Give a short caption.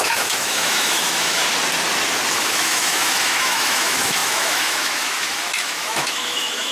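Noodles sizzling in a hot wok while a metal ladle scrapes and clanks against the wok in quick runs of strikes.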